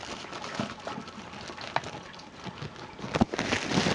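Plastic packaging bag crinkling and cardboard packaging rustling as it is handled, with a few scattered crackles and then a busier burst of crinkling near the end, over a steady hiss.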